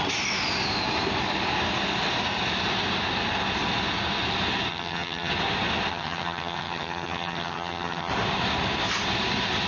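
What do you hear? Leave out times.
Heavy-duty wreckers' diesel engines running steadily under load as their booms lift an overturned semi trailer.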